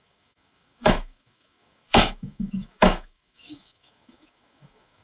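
Computer mouse clicking three times, about a second apart, as ports are selected and dragged in the mapping designer.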